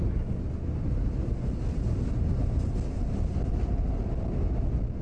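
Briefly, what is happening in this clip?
Subway train running over a steel railway bridge, heard from inside the train: a steady, loud, low rumble of wheels on rail.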